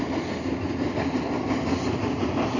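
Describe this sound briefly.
O-gauge model steam locomotive and train running on three-rail track.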